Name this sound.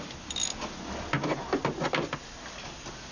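ratchet wrench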